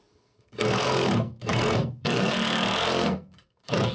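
Cordless drill driving a screw through a plywood slat support to pull two plywood layers together. It runs in three bursts of about a second or less, with short pauses between.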